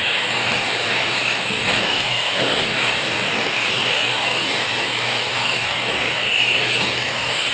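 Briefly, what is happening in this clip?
Radio-controlled 1/10-scale 4WD short-course trucks racing on a clay track: a steady mix of electric motor whine and tyre noise, with a few faint knocks.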